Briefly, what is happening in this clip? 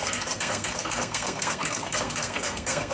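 Russian submarine clock movement ticking.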